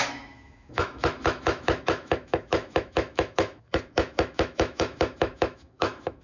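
A hammered-finish cleaver chopping button mushrooms on a cutting board: one knock, then rapid, even strokes at about five a second that pause briefly around three and a half seconds in and slow to a few last strokes near the end.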